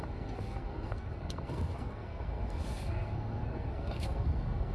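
Steady low rumble heard inside a car, with a few faint clicks about one and a half seconds in and again past four seconds.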